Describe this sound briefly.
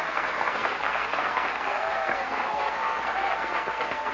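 Studio audience applauding steadily, many people clapping at once.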